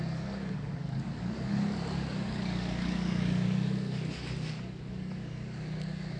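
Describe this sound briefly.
A motor vehicle passing by.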